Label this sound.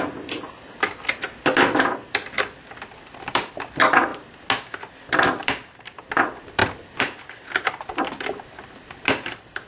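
power tool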